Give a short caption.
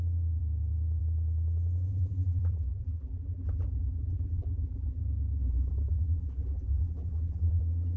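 Off-road vehicle's engine running steadily at low revs while crawling on a rock climb, a deep steady rumble, with a few sharp clicks and knocks along the way.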